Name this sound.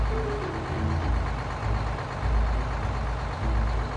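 truck engine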